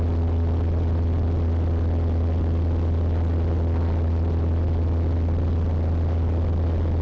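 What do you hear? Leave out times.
Cessna 172 Skyhawk's piston engine and propeller running steadily in flight, a loud, unchanging drone heard from inside the cabin.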